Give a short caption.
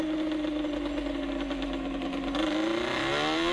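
Two-stroke ATV engine running under way.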